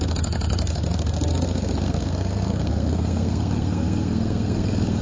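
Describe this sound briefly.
Motorcycle engine running steadily while riding, its note dipping briefly and picking back up a few times.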